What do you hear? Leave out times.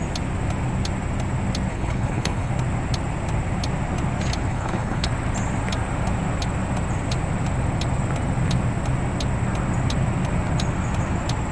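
A steady low rumble.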